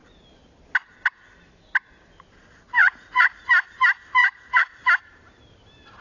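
Wooden turkey box call worked by hand, giving three short single clucks and then a run of seven hen yelps, about three a second. This is calling to draw in gobblers.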